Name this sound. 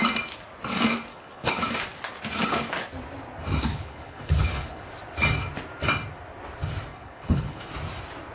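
hoe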